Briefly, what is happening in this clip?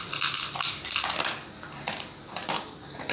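A dog crunching dry kibble from a bowl, in bursts of rapid chewing with single crunches and clicks between.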